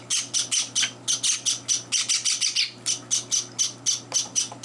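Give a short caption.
Java sparrow chicks giving begging calls while being hand-fed.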